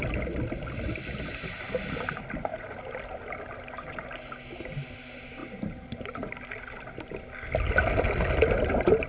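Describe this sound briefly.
A diver's scuba regulator heard underwater: exhaled bubbles rumble and gurgle in four loud bursts, with quieter breathing between them.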